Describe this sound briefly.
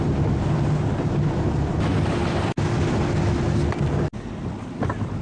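Small motorboat's engine running steadily under way, with wind buffeting the microphone and water rushing past the hull.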